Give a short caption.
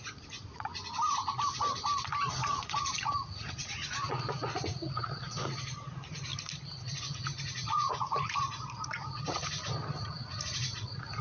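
A hand swishing and stirring water in a plastic basin as red lime paste is dissolved, with small splashes and sloshing throughout.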